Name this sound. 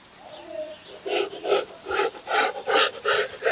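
animal panting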